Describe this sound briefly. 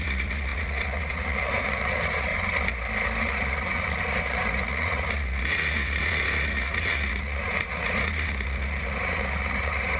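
Racing kart engine running hard at high revs, heard from on board.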